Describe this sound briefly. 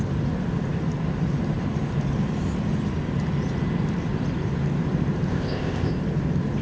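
Great Lakes freighter Herbert C. Jackson passing close, its machinery giving a steady low rumble, with a few faint high chirps over it.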